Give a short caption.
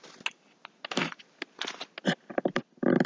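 Handling noises at a craft table: scattered short scrapes and clicks of the brush and the piece on the plastic-covered work surface.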